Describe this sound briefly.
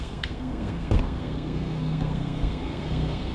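Plastic panels of a folding mini photo studio box being handled: scattered clicks and knocks.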